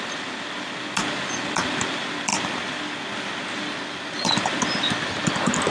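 Computer keyboard keystrokes: three single key presses a second or so apart, then a quicker run of typing from about four seconds in.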